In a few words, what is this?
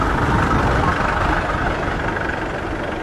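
motorcycle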